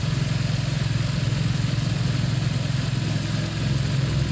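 Briggs & Stratton 17.5 HP engine of a Craftsman LT2000 lawn tractor running steadily during a test run after a full service. The deepest note shifts slightly near the end.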